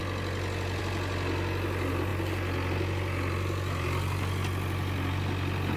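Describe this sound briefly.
JCB backhoe loader's diesel engine running steadily while the rear backhoe digs into a dirt mound.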